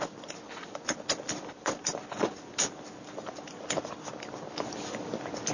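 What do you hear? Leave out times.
A person chewing and crunching a mouthful of food.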